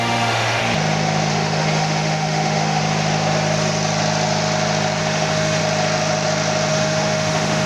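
Isuzu Panther 2.3 four-cylinder diesel engine of a generator set running steadily at its governed speed, held there by an industrial governor on an inline Bosch injection pump. The tone shifts slightly about half a second in, then stays even.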